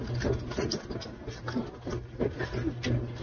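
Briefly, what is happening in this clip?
Soft eating sounds of shrimp being chewed and sucked by hand: irregular small clicks and smacks from the mouth and shell. A low steady hum runs underneath.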